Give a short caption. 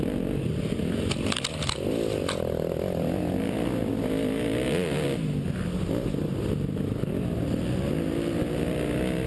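Off-road dirt bike engine ridden hard, its pitch repeatedly rising and falling as the rider revs, shifts and backs off through the trail.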